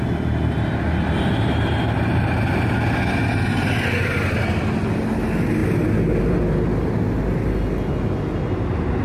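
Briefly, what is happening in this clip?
Heavy loaded trucks and other traffic running past on a highway.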